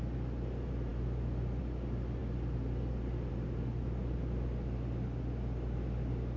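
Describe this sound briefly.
Steady low machine hum that stays the same throughout, with nothing else standing out.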